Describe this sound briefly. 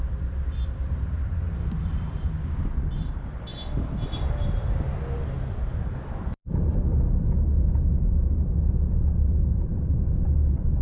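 Outdoor background noise.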